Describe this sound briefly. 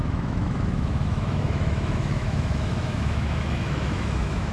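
Road traffic passing on a city street, motorbikes and cars, heard as a steady low rumble with no distinct single events.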